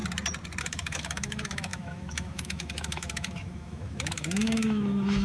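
Patio umbrella's crank mechanism being wound: a rapid run of ratchet clicks for about two and a half seconds, and another short run about four seconds in. A steady low hum-like tone follows near the end and is the loudest sound.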